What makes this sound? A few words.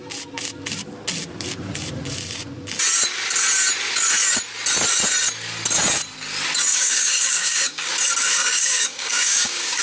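angle grinder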